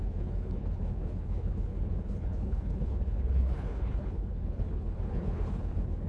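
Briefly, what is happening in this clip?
Steady engine drone and road noise inside the cab of a moving vehicle.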